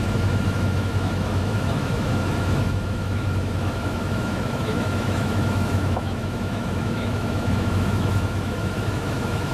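Steady engine and road drone inside a moving minibus cabin, with a thin, steady high whine over it.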